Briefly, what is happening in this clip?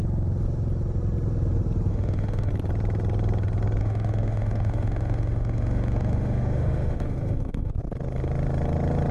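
Royal Enfield Classic 350's single-cylinder engine running under load as the motorcycle climbs uphill.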